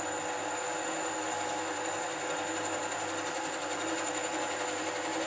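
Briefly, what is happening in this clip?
Mini lathe running steadily while a carbide-insert tool turns a 50 mm cast iron bar.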